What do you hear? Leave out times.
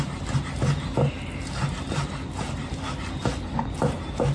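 Chef's knife cutting raw chicken breast and chopping bacon on a plastic cutting board: irregular soft knocks of the blade meeting the board.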